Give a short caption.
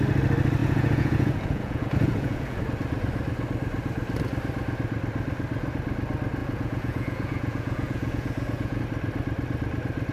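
Cruiser motorcycle engine running under the rider in slow traffic.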